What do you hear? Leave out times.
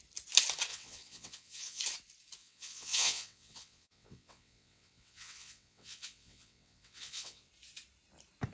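Repeated short tearing and crinkling sounds of vegetables being peeled by hand: thin skins pulled off button mushrooms and dry onion skin stripped with a knife.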